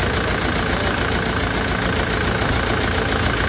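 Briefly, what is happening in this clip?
Land Rover Defender's Puma 2.4 TDCi four-cylinder turbodiesel idling steadily on its first run after a rebuild, with a ticking from hydraulic tappets not yet full of oil.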